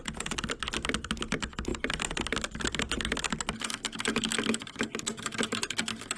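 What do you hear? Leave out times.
CZC Reaper mechanical keyboard with TTC Red linear switches being typed on: first several short separate runs of key clicks with brief pauses.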